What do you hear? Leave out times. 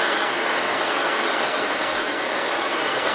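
Cockpit noise of a fighter jet in flight, heard from inside the canopy: the engine and rushing airflow make a steady, unbroken noise at an even level.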